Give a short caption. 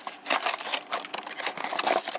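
Cardboard blind box of a Funko mystery mini figure being opened by hand.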